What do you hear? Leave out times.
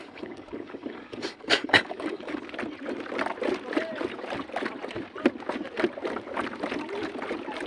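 Water sloshing and slapping around floating plastic pontoon cubes, making many small irregular knocks and clicks.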